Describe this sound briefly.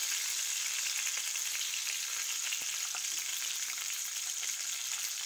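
Mackerel pieces sizzling steadily as they fry in oil with garlic in a frying pan.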